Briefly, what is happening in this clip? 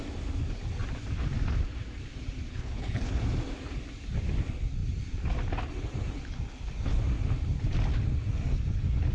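Wind rushing over an action camera's microphone on a fast mountain-bike descent, with the tyres of a Commencal Clash rolling over dirt and gravel. Sharp clatters from the bike over bumps come now and then.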